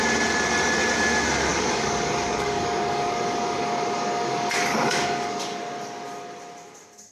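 Schindler freight lift's original geared traction machine, its motor now driven by a variable-frequency drive, running steadily with a faint whine. About four and a half seconds in, two sharp clicks, and then the running noise dies away as the machine comes to a stop.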